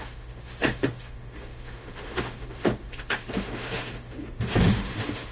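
A few short knocks and clacks of objects being handled and set down, the loudest about four and a half seconds in, over a steady low electrical hum.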